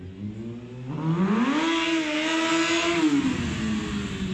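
Sport stunt motorcycle's engine revving: the pitch climbs about a second in, holds high for a second or so, then drops back as the throttle comes off.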